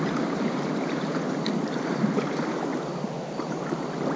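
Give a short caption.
Steady rush of shallow river water, with a few faint clicks.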